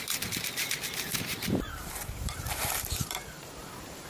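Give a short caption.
Popcorn being stirred and tossed with a wooden spoon in a stainless steel pot, heard as rustling and a run of light clicks.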